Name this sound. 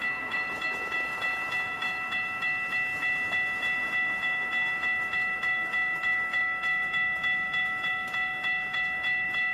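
crossing bell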